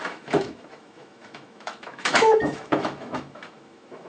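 Glass vodka bottle being handled, with light knocks and clacks and then a louder cluster of clicks and scrapes from about two to three and a half seconds in as its screw cap is twisted open.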